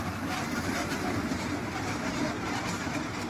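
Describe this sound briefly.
Small fairground kiddie train running steadily around its circular track, heard from on board: a continuous noise of the cars' wheels rolling over the rails and the drive motor, with voices around it.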